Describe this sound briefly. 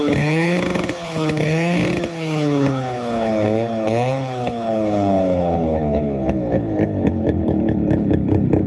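Yamaha RX135's two-stroke single-cylinder engine, fitted with two silencers and run without mufflers, very loud as the motorcycle is ridden; its pitch climbs and drops over and over as it accelerates and slows.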